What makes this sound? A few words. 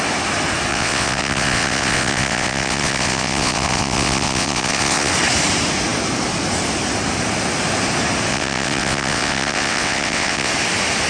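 ocean waves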